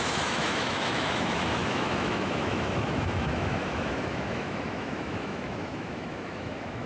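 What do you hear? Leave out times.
Small mountain waterfall cascading over rocks.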